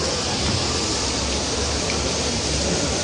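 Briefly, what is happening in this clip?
A steady rushing hiss, strongest in the high range, with a couple of faint ticks.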